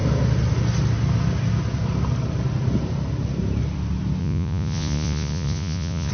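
Steady low rumble, with a brief rustle of dry leaf litter about five seconds in as a macaque shifts its weight.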